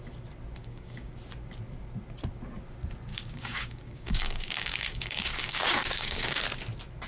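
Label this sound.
card pack wrapper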